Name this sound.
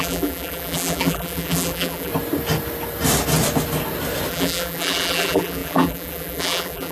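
hand tools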